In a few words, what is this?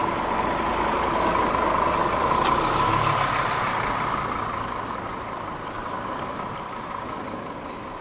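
bus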